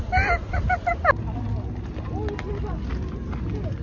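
A woman laughing in four short, high-pitched bursts in the first second or so, then a cut to quieter outdoor background with a low wind rumble and faint distant voices.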